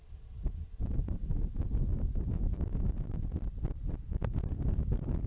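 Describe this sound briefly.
Wind buffeting the microphone outdoors on open water, a rough low rumble.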